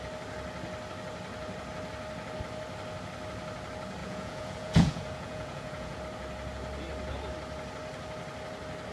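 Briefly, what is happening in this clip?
Fire truck idling.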